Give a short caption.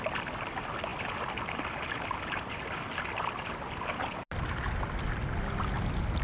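Water splashing and sloshing as a puppy is scrubbed and dunked by hand in shallow river water.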